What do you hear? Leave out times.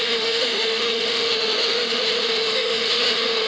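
A mass of honeybees flying around their hive, making a dense, steady buzzing hum that holds unchanged throughout.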